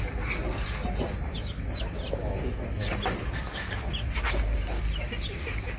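A mother dog and two puppies eating together from a steel bowl, with scattered short clicks of chewing and lapping. Many short high bird chirps repeat throughout, over a low steady rumble.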